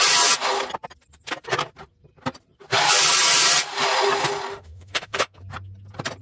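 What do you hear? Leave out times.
Clicks and taps of steel being handled and marked.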